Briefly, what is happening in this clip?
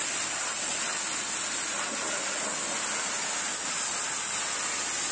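High-pressure water jets spraying hard onto a Cat 24 motor grader's steel frame, blade and tyres: a steady, loud hissing rush of water, with a faint low hum underneath.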